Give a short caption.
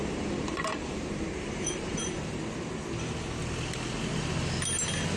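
Sharp metal clinks and knocks, about five in all, as parts of a dismantled auto-rickshaw gearbox and its casing are handled.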